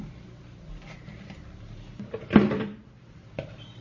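Hands kneading and shaping soft bread dough on a granite countertop, quiet handling noises with one louder thump about two and a half seconds in and a sharp click near the end.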